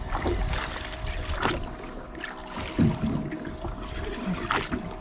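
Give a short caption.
On-deck sound of a fishing boat at sea: a steady machinery hum with a thin steady tone, water splashing along the hull, and a few scattered knocks.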